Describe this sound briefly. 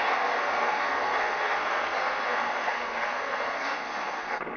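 Audience applauding and cheering.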